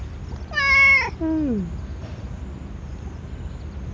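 Domestic cat meowing once about half a second in: a loud, high call that drops into a lower tail falling in pitch.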